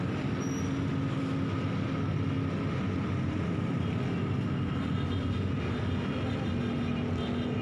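A steady, loud mechanical drone with faint humming tones in it, unchanging throughout.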